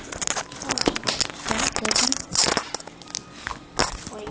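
White slime being pressed flat and pulled on a glass tabletop: irregular sticky crackling and tearing, with a few sharp pops.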